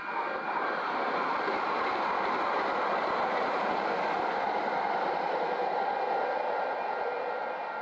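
Metro Blue Line light-rail train passing at a street crossing, its wheels running on the rails. The sound builds about half a second in, stays loud, and eases near the end.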